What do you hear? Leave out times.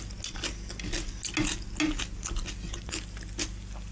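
Close-up crunching and chewing of a raw green chili pepper: a few crisp bites scattered through, with wet chewing and small mouth clicks between them.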